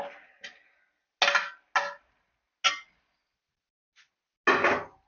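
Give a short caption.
A metal spoon and ladle clinking and scraping against a steel plate and a metal cooking pot as raw chicken pieces are added to the pot: about seven separate sharp clinks and knocks.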